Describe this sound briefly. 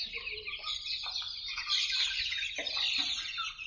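A flock of young Sonali chickens peeping and chirping, many short calls overlapping at a fairly low level.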